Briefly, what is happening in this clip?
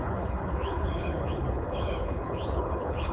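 Birds chirping.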